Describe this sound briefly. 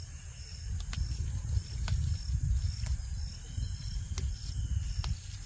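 Insects buzzing steadily in a farm field.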